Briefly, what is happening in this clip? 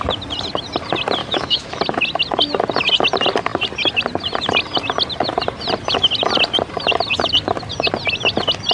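A flock of baby chicks peeping constantly, many high chirps overlapping, while their beaks tap and click on the plastic basin as they peck at feed.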